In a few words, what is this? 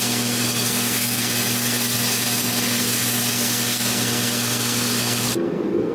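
belt grinder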